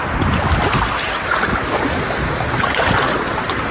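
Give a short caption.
Gusty wind buffeting the microphone over the steady rush of river water.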